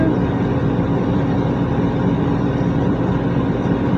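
Steady hum and hiss of a ventilation fan running without change.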